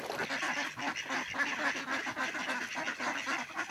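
A flock of ducks quacking together, many short calls overlapping in quick succession.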